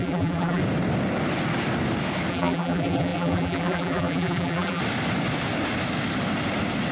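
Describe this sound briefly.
Twin CFM56 turbofan engines of a Boeing 737-800 running loud on the landing roll.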